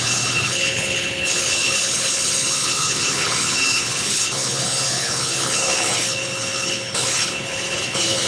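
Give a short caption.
Table saw running and cutting oak boards to length, a steady motor hum and blade whine with the noise of the blade going through the wood.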